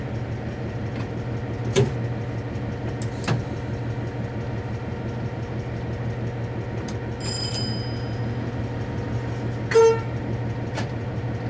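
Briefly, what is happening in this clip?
General Motors diesel engine of an ex-CIE A class locomotive running steadily at low power, heard from inside the cab as it moves slowly. A few short clicks and knocks sound over the engine.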